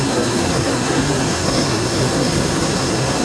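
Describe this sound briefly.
Steady rush of airflow and jet engine noise inside the cockpit of a Boeing 737-200 on final approach, its Pratt & Whitney JT8D-17A turbofans running, with faint steady high whines above the roar.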